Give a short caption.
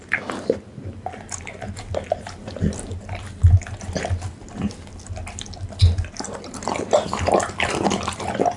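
A pit bull licking and chewing raw meat right at the microphone: wet smacking, slurping and lip-licking in irregular runs, with short pauses.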